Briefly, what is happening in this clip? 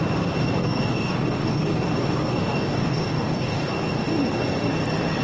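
Steady outdoor background noise, an even rumbling hiss with two faint, constant high tones running through it.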